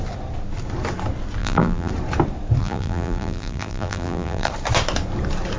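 A few sharp knocks of kitchenware being handled, the loudest about one and a half seconds in and another about four and a half seconds in, over a low steady background.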